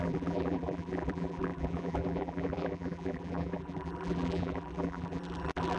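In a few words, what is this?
ship machinery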